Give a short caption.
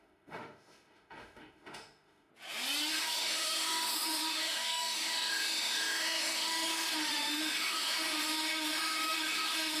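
A few light knocks.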